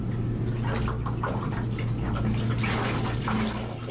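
Water splashing and sloshing in a plastic bucket as a sheet of foam is pushed under and wrung out by hand, in irregular bursts that are loudest near the end.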